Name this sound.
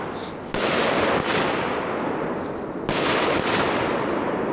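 firework battery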